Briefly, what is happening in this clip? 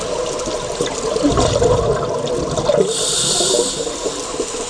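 Underwater sound of scuba breathing.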